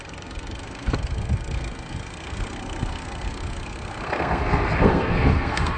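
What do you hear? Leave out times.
Mountain bike rolling on a paved path, heard from a handlebar-mounted action camera.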